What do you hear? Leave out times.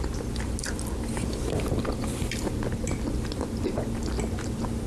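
Close-up chewing of soft pasta in a cream sauce, with scattered short clicks and scrapes of a fork and spoon against a metal pan.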